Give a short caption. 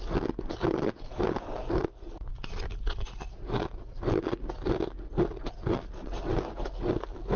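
Ice being bitten and crunched close to the microphone, a rapid run of crisp squeaky crunches and crackles, with a spoon scraping through the ice in the bowl.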